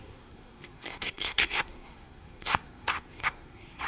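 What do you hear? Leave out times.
Emery-board nail file rasping in runs of short, quick strokes, filing off the overhanging end of a nail polish strip at the fingertip.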